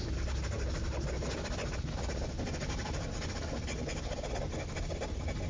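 Gravitas Quark aluminium fountain pen with a broad #6 nib scribbling fast on a Rhodia pad: a faint, continuous scratching of quick strokes. The nib writes without skipping, its ink flow keeping up with the speed.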